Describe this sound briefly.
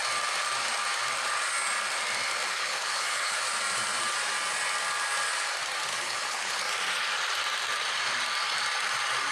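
Model freight train running on plastic-roadbed sectional track.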